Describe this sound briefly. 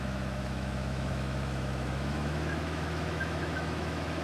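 Diesel engines running steadily under load while a Kubota DC70 combine harvester tows a truck stuck in mud, slowly growing louder.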